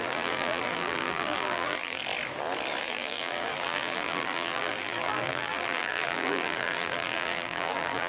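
Several motocross bikes' engines running hard and revving, the pitch rising and falling as riders open and close the throttle.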